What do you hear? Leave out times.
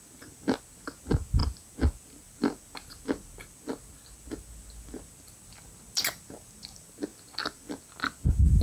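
Close-up chewing of a bite of dry white edible clay.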